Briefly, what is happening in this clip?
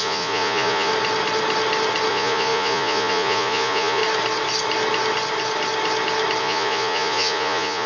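Metal lathe spinning a BMW motorcycle connecting rod on a faceplate while a cutting tool takes metal off the rod's big end to lighten it. It runs steadily with a constant hum and a fast, even rhythmic beat.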